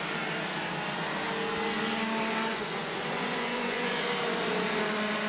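Several racing kart engines running at speed on the circuit. Their pitches overlap and slide up and down as the karts accelerate and slow through the corners.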